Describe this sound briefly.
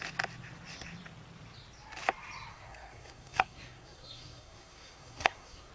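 Large kitchen knife chopping onion on a wooden cutting board.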